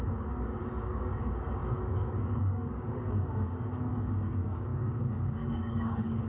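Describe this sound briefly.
Siemens S200 light rail vehicle running: a steady low rumble with an electric hum of a few steady tones that swells a couple of times.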